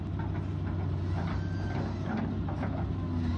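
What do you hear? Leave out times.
Hitachi UH083 long-arm excavator's diesel engine running steadily as it works, with short knocks and clanks from the bucket and arm several times, and a few brief whines.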